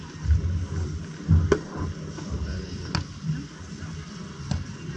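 Outdoor ambience with wind rumbling on the microphone in uneven gusts, and three short, sharp knocks about a second and a half apart.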